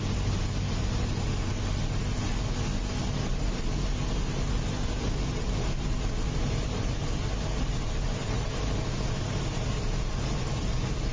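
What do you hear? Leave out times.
BharatBenz 1623 bus's 230 hp diesel engine running steadily at cruising speed, heard from inside the cab with road and tyre noise.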